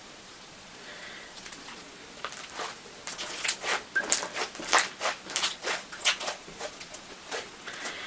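Thick, glossy slime being squished and folded by hand, giving irregular wet clicks and pops a few times a second, starting about two and a half seconds in.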